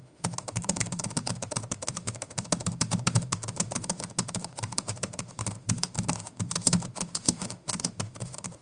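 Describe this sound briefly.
Computer keyboard keys.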